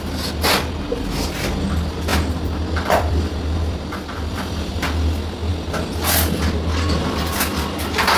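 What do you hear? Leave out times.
Scattered light knocks, taps and clicks of hand work on a wooden door and its fittings, over a steady low hum.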